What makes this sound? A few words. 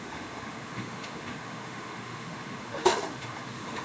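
boiling water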